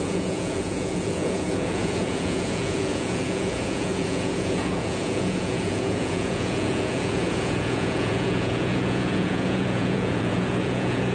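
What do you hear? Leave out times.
Compact combined rice milling machine running, milling rice: a steady machine hum and rumble.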